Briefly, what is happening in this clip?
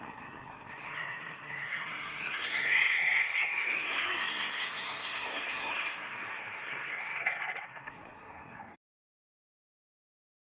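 Brushless electric motor of an OFNA GTP on-road RC car on a high-speed run.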